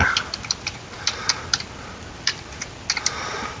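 Typing on a computer keyboard: a string of separate, unevenly spaced keystrokes as a terminal command is entered. A spoken word trails off at the very start.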